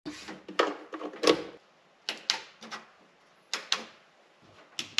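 Sharp clicks and knocks of LED light bars being handled and switched on at a workbench: a cluster in the first second and a half, then three double clicks about a second and a half apart.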